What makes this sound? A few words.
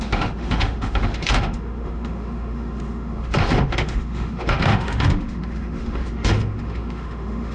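computer case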